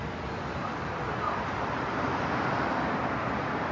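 City street traffic noise, a vehicle passing that swells louder in the middle and eases off near the end.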